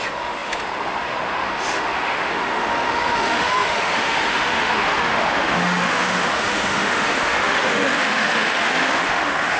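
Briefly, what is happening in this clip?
A road vehicle passing on the street.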